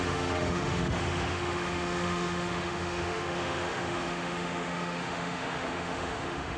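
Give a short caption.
A steady engine drone with several held pitches.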